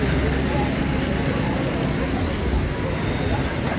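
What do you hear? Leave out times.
Indistinct voices of people talking in the background over a steady low rumble.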